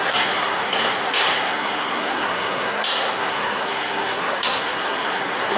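Steady machinery noise in an induction-heating forge shop, with a few sharp metal clanks, the loudest about two and a half seconds in.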